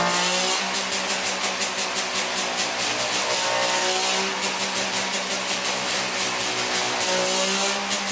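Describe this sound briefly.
Rebuilt 1960s DKW 1000cc three-cylinder two-stroke race engine running on a test dyno.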